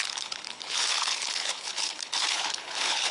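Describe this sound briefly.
Baking parchment paper crinkling and rustling as a paper-wrapped bundle is untied and pulled open by hand, in loud stretches broken by short pauses.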